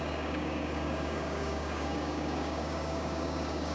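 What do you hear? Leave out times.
An engine running at a steady, unchanging speed.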